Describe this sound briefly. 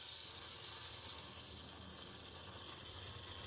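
Veritas dowel maker's blade shaving a spinning chinaberry blank on the lathe into a dowel.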